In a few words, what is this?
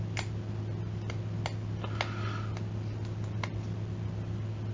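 plastic part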